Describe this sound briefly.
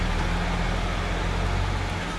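Work truck's engine running steadily: a low drone with a haze of broader noise over it.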